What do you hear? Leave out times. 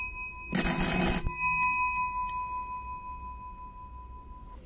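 Restored century-old electric vibrating doorbell powered from a 9-volt battery: its hammer rattles rapidly against the metal bell dome in five short bursts, the first the longest.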